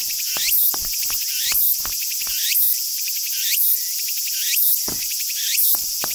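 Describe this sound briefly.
Cicadas singing.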